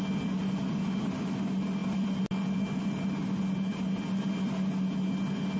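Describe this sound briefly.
A loud, steady mechanical drone with a strong low hum, like a running engine or motor.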